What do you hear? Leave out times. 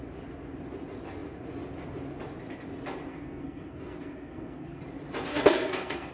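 Light handling noises from a latex balloon and ribbon: scattered small clicks and rustles over a steady low hum.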